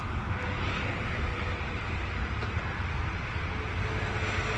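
Steady low outdoor background rumble of traffic. There is no lock beep: the 2020+ Land Rover Defender is being locked by key fob with its audible lock warning switched off.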